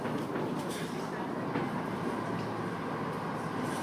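Steady engine drone heard inside a boat's cabin, with a few faint, muffled firework pops scattered through it.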